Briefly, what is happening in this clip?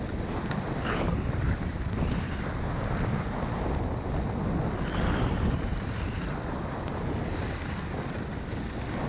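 Wind rushing over the microphone of a skier's camera at speed.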